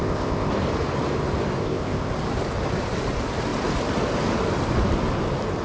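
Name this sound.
ocean waves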